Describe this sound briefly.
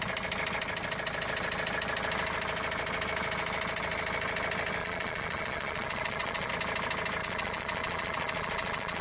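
Opel turbo-diesel van engine running at idle with a steady, rapid hammer-like knocking, a noise whose source the owner cannot find.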